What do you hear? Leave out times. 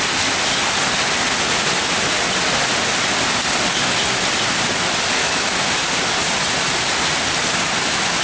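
Heavy hail, stones about 2 to 3 cm across, falling with heavy rain onto parked cars and the street: a steady, dense rattle and hiss.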